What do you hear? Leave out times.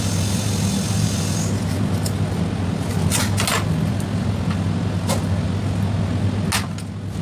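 Kitchen knife slicing a raw fish fillet on a plastic cutting board, with a few sharp knocks of the blade on the board.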